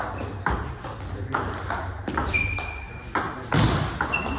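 Table tennis rally: the ball clicks off the rackets and the table in quick alternation, about two or three hits a second, some with a short ringing ping. A louder, deeper knock comes a little before the end.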